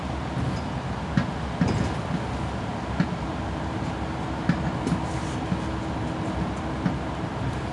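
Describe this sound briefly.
Mercedes-Benz Citaro O530G articulated bus under way, heard from inside.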